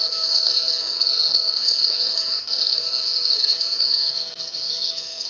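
SpinRite arrow crester spinning a wooden arrow shaft on its rollers, a steady high whir with a faint low motor hum, while a brush is touched to the turning shaft to lay a thin paint line. The whir fades and cuts out just before the end.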